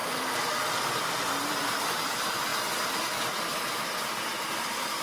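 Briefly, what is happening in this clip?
Model railway trains running on the layout's track: a steady mechanical whirr of small locomotive motors and wheels on rail.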